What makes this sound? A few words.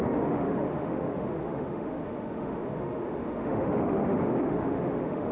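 rocket engine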